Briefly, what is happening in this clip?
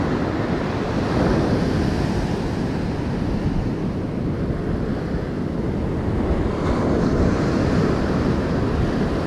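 Ocean surf breaking on a sandy beach.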